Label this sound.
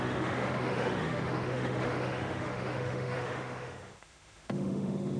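engine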